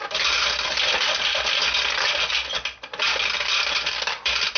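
Marbles rattling and clicking without pause as they are released from the plastic hopper and chute of a Marx Cat's Eye marble game and scooped up by hand, with short lulls about a quarter second in and around three seconds in.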